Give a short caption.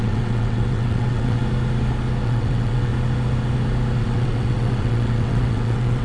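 Reliant Regal three-wheeler's four-cylinder engine running under way, a steady engine note with road noise, heard from inside the car.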